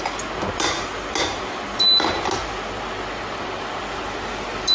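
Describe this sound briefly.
Strawberry purée bubbling and hissing in a stainless steel saucepan as water is poured in.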